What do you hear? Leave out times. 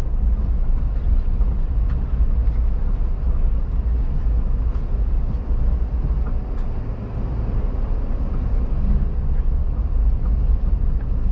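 Wind buffeting the camera microphone.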